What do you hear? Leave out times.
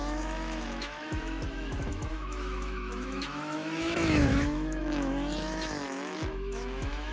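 Rear-wheel-drive sedan drifting in tight circles, its engine revving up and down while the rear tyres squeal and scrub.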